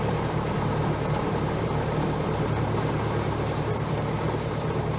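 Cessna 172's piston engine and propeller idling steadily, heard from inside the cockpit as a loud, even low drone.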